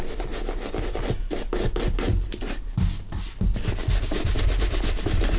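Shoe brush swept quickly back and forth over the leather of a Red Wing 9874 work boot, a run of irregular scratchy strokes to loosen dirt before cream is applied.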